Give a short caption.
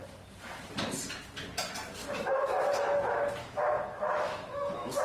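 A dog barking in several clusters of quick, repeated barks, with short pauses between them.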